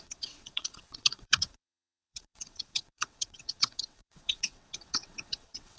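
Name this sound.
keyboard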